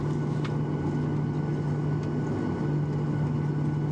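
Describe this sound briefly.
Cabin noise of a Boeing 737-900ER taxiing, its CFM56-7B engines running at low thrust: a steady low hum with a fainter high whine over a constant rumble.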